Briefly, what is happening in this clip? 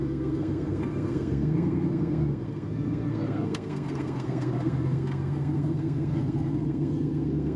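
Engine of a modified off-road racing buggy running at idle.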